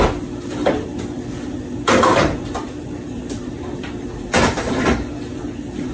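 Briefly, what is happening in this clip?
Kitchen handling noises: a series of separate knocks and clinks as plates, a frying pan and utensils are set down and moved on the counter and stovetop. There are about seven of them.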